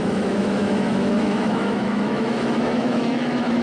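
Engines of a pack of lightning sprint cars running together on a dirt oval: a loud, steady, overlapping engine note whose pitches waver slightly.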